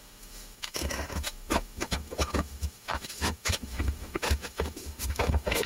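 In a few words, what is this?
wood handling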